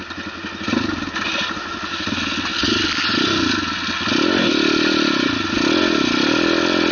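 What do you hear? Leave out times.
Off-road dirt bike engine running hard as the bike is ridden over sand and dirt tracks. Its pitch rises and falls with the throttle.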